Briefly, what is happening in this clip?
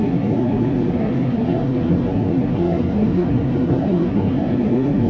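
John Deere 17G mini excavator's diesel engine running steadily while it works, its note wavering slightly.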